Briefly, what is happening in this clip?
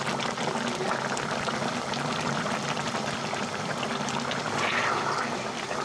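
A wooden spoon stirs pork in thick sauce in a stainless pan, faintly, with a few light taps.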